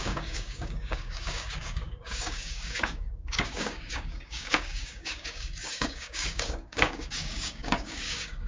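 Paper inner sleeve of a vinyl LP rustling and scraping in a run of short strokes as the record is worked out of it.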